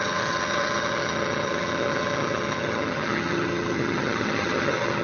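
1975 Cosworth Vega's 2.0-litre twin-cam four-cylinder engine running at a steady cruise under way, through an older exhaust that runs a little loud. The engine note dips briefly about three seconds in, then carries on slightly louder.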